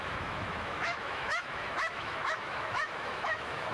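Dog barking in short, high yelps about twice a second while heeling beside its handler, over the steady hum of a stadium; a single sharp crack sounds at the very start.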